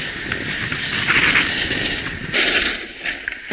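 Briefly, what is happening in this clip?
Snowboard sliding through deep powder snow: a hiss and crunch that swells and fades with the turns, dropping away briefly a few times.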